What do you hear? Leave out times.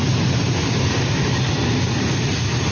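PKP EP07 electric locomotive drawing a passenger train into the station, giving a loud, steady drone that is strongest in a low hum.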